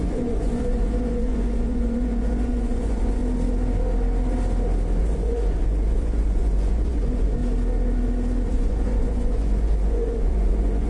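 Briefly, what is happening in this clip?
Škoda 15Tr03/6 trolleybus running, heard from inside the passenger saloon: the electric traction drive's whine, several steady tones that rise and fall gently with speed, over a constant low road rumble.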